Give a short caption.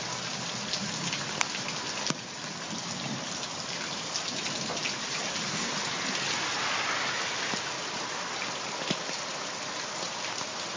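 Steady rain hissing as it lands on soil and plants, with scattered sharp splats of single drops. The water is coming off the edge of a house roof that has no gutter.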